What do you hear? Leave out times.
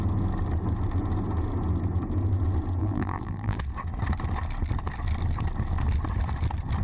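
Wind buffeting and rumble on a GoPro mounted on a mountain bike riding down a dirt flow track, with the bike rattling and clattering over the bumps of the trail.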